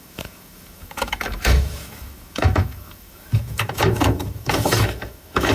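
Candy Smart Touch tumble dryer door clicking open with a sharp knock, followed by several plastic knocks and rattles as the door and lint filter are handled.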